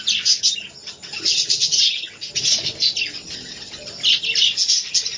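Budgerigars chirping and chattering: a busy, continuous run of quick high-pitched notes that eases for a moment around the middle.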